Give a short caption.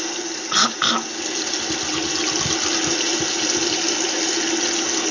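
Bathroom sink tap running steadily.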